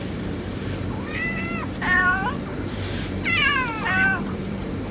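Several hungry cats meowing at feeding time: four meows in two pairs, starting about a second in and again near four seconds, the later pair falling in pitch. A steady low hum runs underneath.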